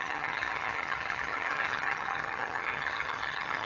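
Massey Ferguson tractor's diesel engine idling steadily close by, a fast even chugging.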